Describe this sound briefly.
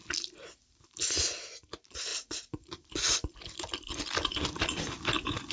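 Close-miked chewing and wet mouth sounds of someone eating rose cream sauce pasta and kimchi pilaf, with cutlery scraping the plate now and then.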